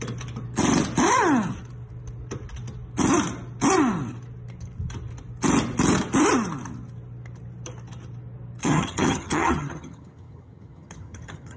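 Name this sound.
impact wrench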